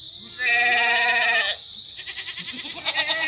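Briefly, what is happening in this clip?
Black goats bleating again and again, a dozen or so separate calls from several animals, some deep and some higher-pitched, over a steady high hiss.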